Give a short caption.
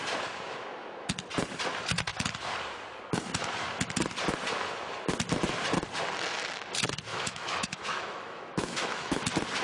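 Aerial fireworks going off in a dense barrage.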